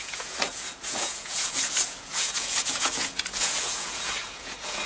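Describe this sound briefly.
Cloth scrubbing over the face of a Reliant 850 engine's steel flywheel.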